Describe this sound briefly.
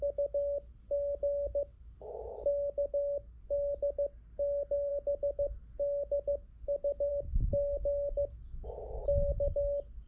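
mcHF QRP transceiver sending a stored CQ message in Morse code: its CW sidetone, a steady mid-pitched tone, keyed on and off in dots and dashes.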